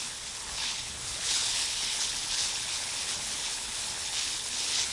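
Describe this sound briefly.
Water spraying from a hose.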